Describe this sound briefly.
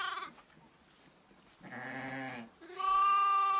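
Sheep bleating.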